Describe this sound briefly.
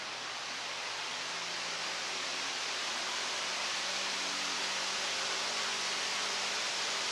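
Harbor Freight 30-inch pedestal shop fan running.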